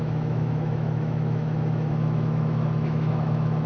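Steady low hum of room tone with no distinct sound events.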